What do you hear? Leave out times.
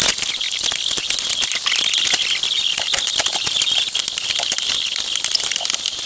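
Scattered light clicks and knocks of hand tools and metal parts being handled while fastening an ATV's track mount.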